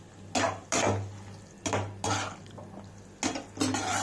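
Perforated metal spatula scraping and knocking against a non-stick pan while stirring soya chunks in a thick sauce: about six short strokes, coming in three pairs.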